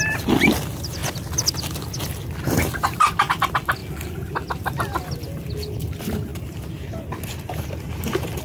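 A chicken clucking in a quick run of calls about three seconds in, with a short higher call near the start and a weaker run of clucks a little later; a single knock comes just before the main run.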